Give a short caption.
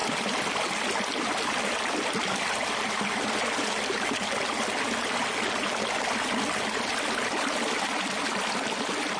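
Water rushing steadily through a small homemade hydroelectric turbine and gushing out into a narrow concrete channel.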